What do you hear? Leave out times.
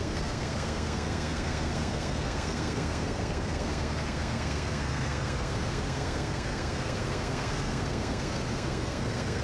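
Light single-engine airplane in flight: the steady drone of its piston engine and propeller under a rush of wind noise.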